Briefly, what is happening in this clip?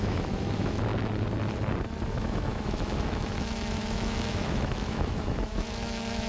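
DJI Phantom 2 quadcopter's motors and propellers buzzing steadily, heard from the camera on board, with wind on the microphone.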